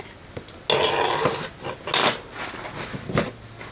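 Hobby supplies being handled on a workbench: a brief rustle about a second in, then a sharp clack of a hard object, likely the plastic water cup, being set down, followed by a few lighter clicks.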